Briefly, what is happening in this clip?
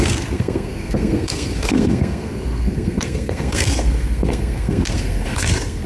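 Fireworks going off: a string of sharp, irregular bangs and cracks, some louder than others.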